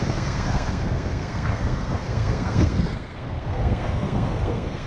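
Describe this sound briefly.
Big-volume whitewater rapid at very high flood flow, a loud continuous rushing roar of crashing waves around a kayak. Brief splashes of water hit the camera's microphone.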